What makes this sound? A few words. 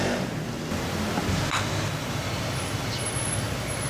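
coffee grinder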